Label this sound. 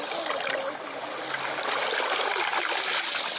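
sea waves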